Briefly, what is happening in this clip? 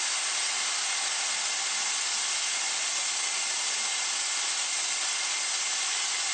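Steam locomotive venting steam.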